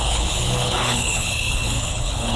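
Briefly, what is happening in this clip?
Small electric RC helicopter (Blade 230S V2) in flight in idle-up one, its motor and rotor blades giving a steady whirring hum at raised head speed.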